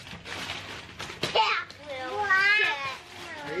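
Rustling and scraping of a cardboard toy box and wrapping paper being handled, with a sharp click about one and a half seconds in. A child's high voice follows.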